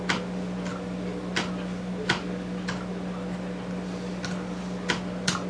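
Scattered key presses on a compact Bluetooth keyboard with low-profile chiclet keys: about eight single clicks at uneven spacing. A steady low hum runs underneath.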